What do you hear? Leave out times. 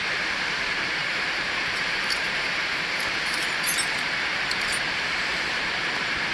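A steady rushing hiss, with a few faint, light metallic clinks of climbing carabiners and quickdraws.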